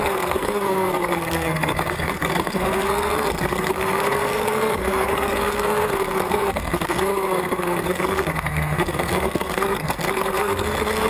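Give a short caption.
MAC Minarelli 125cc two-stroke KZ gearbox kart engine racing at close range, its revs climbing and dropping over and over through gear changes and corners.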